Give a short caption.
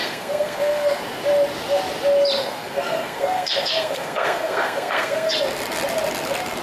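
Small birds chirping.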